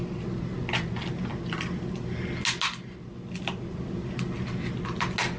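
Kitchen scissors cutting into a cooked king crab claw's hard shell: a series of sharp cracks and clicks, the two loudest close together about two and a half seconds in. The thick shell is resisting the blades.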